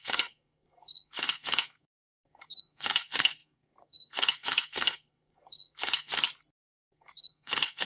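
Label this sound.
clicks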